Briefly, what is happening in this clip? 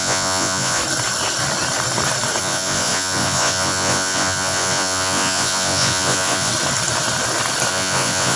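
Adobo sauce simmering in a pan of chicken feet: a steady low bubbling.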